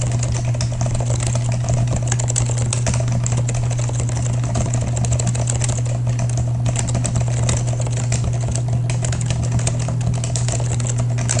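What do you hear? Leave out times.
Typing on a keeb.io Iris Rev. 3 split keyboard with waxboiled Alps SKCM Ivory switches, AEKII keycaps and an FR4 sandwich case.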